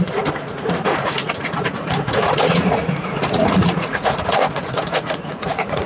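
Plastic vacuum storage bag crinkling and crackling in short irregular rustles as fingers press its zip seal closed.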